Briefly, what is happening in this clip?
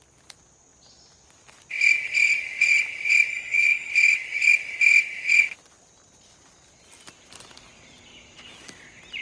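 Woodland ambience: a steady high insect buzz.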